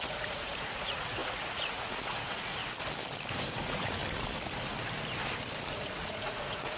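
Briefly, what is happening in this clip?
Rain falling with water running, heard as a steady hiss with irregular louder bursts of high-pitched hiss.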